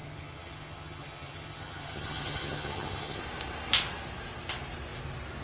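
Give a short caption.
Low, steady rumble of vehicles going by.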